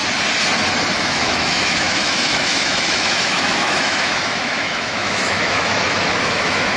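Swat River in flash flood, a steady rushing noise of fast, heavy water.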